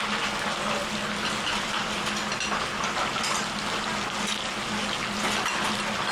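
Busy street-kitchen noise: a steady watery hiss with scattered clinks of dishes and utensils over a steady low hum.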